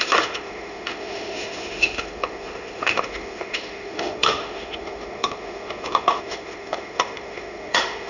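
Scattered light clicks and knocks of plastic and wiring being handled as the black plastic cover is fitted back onto an air compressor's pressure switch, the sharpest two knocks near the end.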